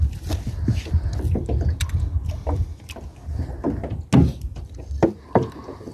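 Scattered clicks and knocks of hands, fishing tackle and bodies against an aluminium boat, with one sharp knock about four seconds in, over a choppy low rumble of wind on the microphone.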